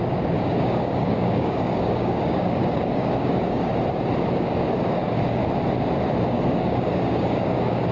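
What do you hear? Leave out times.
Light aircraft in flight: a steady engine drone with rushing airflow noise, unchanging throughout.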